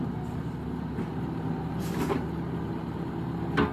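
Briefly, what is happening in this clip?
Kato HD512 crawler excavator's diesel engine running steadily under load as it digs pond mud and piles it onto the bank, with frequent clanks and knocks from the bucket and arm.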